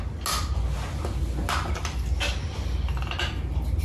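A few sharp, separate clicks and ticks from hand work on a wiring-harness connector, the loudest about half a second in, over a steady low hum.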